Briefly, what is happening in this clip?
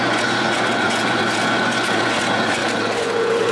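Radio-controlled construction machine's electric motor running with a steady whine over a rough grinding noise.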